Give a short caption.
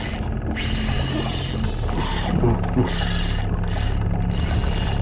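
Spinning reel being cranked as a fish is fought on a bent rod, its gears turning with a continuous ratcheting whir that breaks off briefly a few times. A steady low hum runs underneath.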